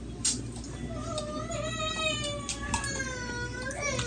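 A long, drawn-out, high-pitched cry that wavers slowly in pitch, starting about a second in and still going at the end, with a sharp click just before it.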